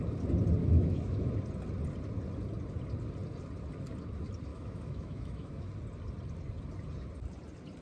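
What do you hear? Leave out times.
Thunder rumbling over steady rain.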